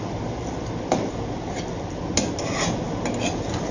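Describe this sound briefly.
Metal spatula scraping and clinking against a kadai while stir-frying noodles.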